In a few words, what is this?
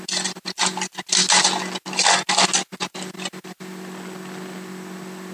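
card pack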